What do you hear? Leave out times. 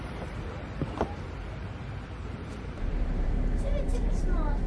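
Road traffic noise at a bus stop.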